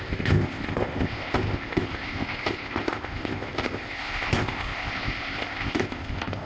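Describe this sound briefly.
Fireworks display: aerial shells bursting one after another, many sharp bangs, some in quick clusters, over a continuous noisy crackle.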